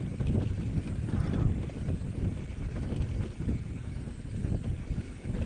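Bicycle rattling and knocking over a rough dirt trail, with a heavy, uneven low rumble.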